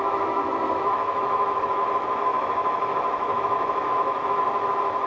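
Metal lathe turning a copper-alloy flywheel blank while the tool cuts its face and throws off chips. It is a steady machine sound with a constant high hum and the hiss of cutting.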